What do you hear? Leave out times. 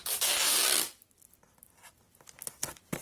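Packing tape pulled off a handheld tape gun dispenser in long hissing strips onto cardboard boxes, repeated several times, with cardboard rubbing and a few sharp knocks in between.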